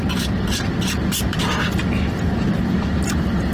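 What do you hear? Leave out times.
A person chewing and smacking food with the mouth.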